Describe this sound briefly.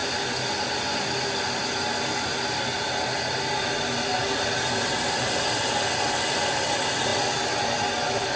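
One-piece toilet flushing normally.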